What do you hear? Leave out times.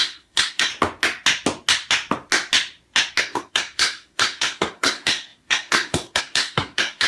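Tap shoes doing a flap-heel drill on a tile floor: fast runs of sharp metal taps in repeated phrases, with short gaps between phrases.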